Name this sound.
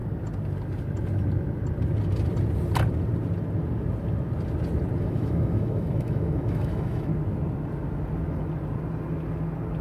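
car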